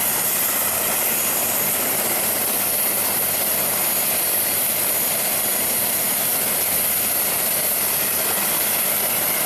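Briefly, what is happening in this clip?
Light turbine helicopter idling on the ground with its main rotor turning: a steady high turbine whine over the rush of the rotor.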